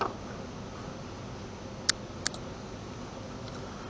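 Two sharp computer-mouse clicks about half a second apart, a little over two seconds in, over a steady background hiss.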